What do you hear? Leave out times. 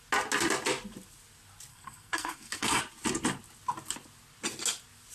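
Hard plastic parts of an electric mandoline slicer knocking and clicking as the blade insert, motor housing and feed chute are fitted into place, in a series of separate clatters with short pauses between.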